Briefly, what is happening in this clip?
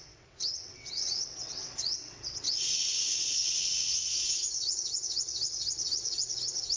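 A caged male sunbird calling.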